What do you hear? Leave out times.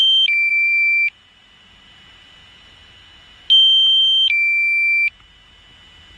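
Drone flight app's warning alert.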